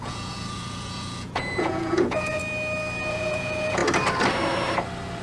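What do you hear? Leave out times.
HID Fargo DTC4250e ID card printer printing a test card.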